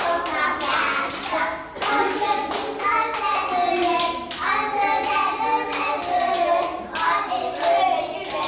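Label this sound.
children clapping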